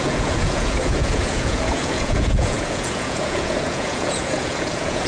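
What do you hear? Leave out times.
Steady outdoor rushing noise.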